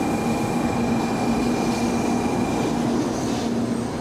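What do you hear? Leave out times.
Shinkansen bullet train moving along the platform: loud, steady running noise with a whine in several steady tones.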